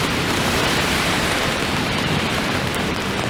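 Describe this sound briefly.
Steady rain on a wet city street, with car tyres hissing on the wet road.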